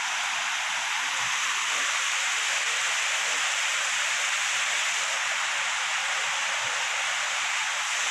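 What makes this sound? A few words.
ambient noise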